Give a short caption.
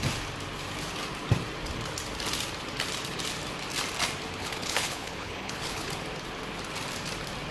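Clear plastic packaging bags crinkling and rustling as they are handled and opened, a continuous crackle with a few sharper knocks.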